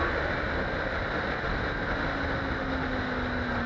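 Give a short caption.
Suzuki GSX-R 750's inline-four engine running on a motorcycle at road speed, its revs rising and falling gently and repeatedly through a series of bends. Low wind rush on the helmet-mounted microphone runs underneath.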